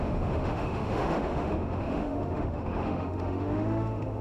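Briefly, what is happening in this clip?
Dirt bike engine running under way.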